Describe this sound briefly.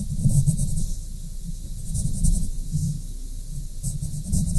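Coloured pencil shading on paper: a steady run of quick, scratchy back-and-forth strokes, with a few short pauses.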